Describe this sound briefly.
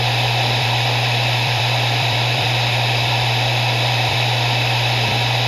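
Maxtor MaXLine Plus II 250GB 7200 RPM hard drive spinning at full speed.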